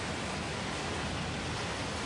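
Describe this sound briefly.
Machinery of an almond cracking, sieving and shell-separating line running: a loud, steady, even mechanical noise with no distinct knocks or rhythm.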